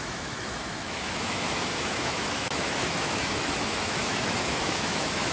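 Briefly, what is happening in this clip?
Waterfall pouring: a steady rush of falling water.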